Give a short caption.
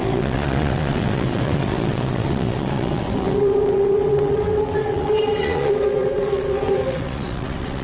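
Inside a moving city bus: steady engine and road rumble, with whining drivetrain tones that rise and fall in pitch as it runs.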